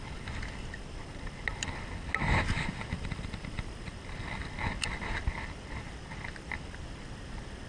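Sharp clicks and knocks from handling a baitcasting rod and reel in a small boat: a quick pair about one and a half seconds in, the loudest just after, and another about four and a half seconds in.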